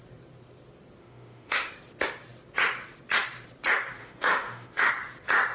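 Hand claps keeping a steady beat, about two a second, starting about one and a half seconds in; eight claps in all.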